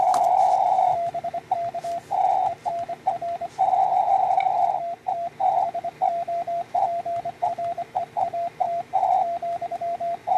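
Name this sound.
radio transceiver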